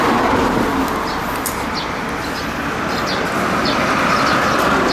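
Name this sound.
traffic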